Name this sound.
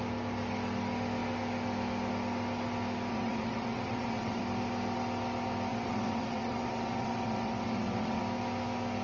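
cleaning machine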